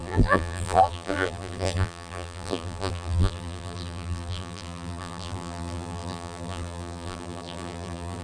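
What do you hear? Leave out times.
Soft tennis rally on a dirt court: sharp pops of the rubber ball off the rackets.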